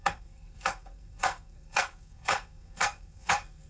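Kitchen knife slicing peeled bottle gourd (opo) on a wooden chopping board: the blade knocks against the board in even strokes about twice a second, eight in all, growing louder after the first few.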